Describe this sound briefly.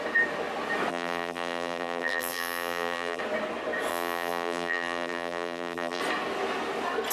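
Busy weight-room noise during a heavy barbell back squat set: steady background clamour with voices and a few short sharp knocks or clanks scattered through.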